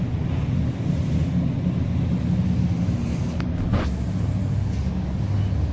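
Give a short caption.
Cream mixer machine running: a steady low rumble and hum from its motors and pump, with a faint click now and then.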